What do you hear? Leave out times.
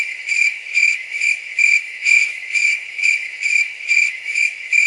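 Cricket chirping.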